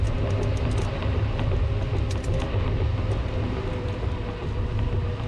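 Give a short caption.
Jetson Bolt electric scooter on the move.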